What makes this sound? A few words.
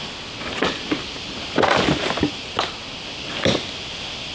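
hatchet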